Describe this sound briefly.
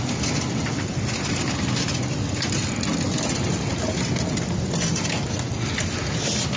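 5-inch gauge ride-on miniature train running slowly on its track: a steady low hum from the locomotive's drive.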